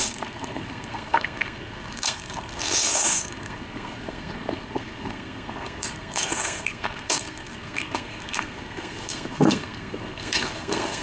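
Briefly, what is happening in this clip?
Close-miked eating sounds of spicy fire noodles being slurped and chewed: scattered wet mouth smacks and clicks.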